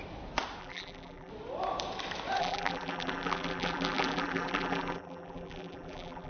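Badminton court sounds in a large hall: one sharp racket strike on the shuttlecock about half a second in, a short rising cry, then about three seconds of scattered clapping and taps that stop abruptly.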